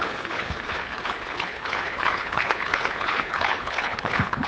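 Large seated audience in a grandstand applauding steadily, many hands clapping at once.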